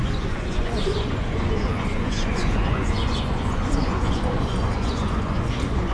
Ohlauer Str., Kreuzberg, Berlin - protests for refugees
ongoing protests and support for refugees in a nearby school. street ambience without cars, instead people are sitting around talking.
(log of the aporee stream, ifon4/tascam ixj2, primo em172)
Berlin, Germany, 29 June